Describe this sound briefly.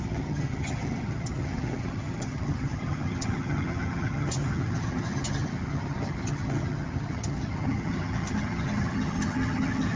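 Freight cars rolling past on jointed track, a steady wheel rumble with scattered clicks and clanks.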